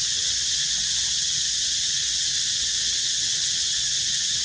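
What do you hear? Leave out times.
Steady, high-pitched chorus of forest insects.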